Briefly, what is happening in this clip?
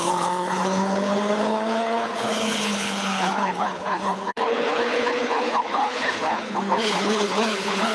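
Hill-climb race cars, one run after another, driving hard through tight bends: engine notes climb and drop again and again with the throttle and gear changes. Several runs are joined by abrupt cuts.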